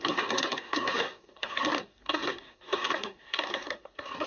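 Cable rewind reel of a 1982 Hoover Compact Deluxe 800 vacuum cleaner, opened up, rattling in about seven short bursts as the mains cable is rewound and pulled. The cable sticks partly wound inside instead of pulling out fully, which the owner puts down to something in the reel's coil spring.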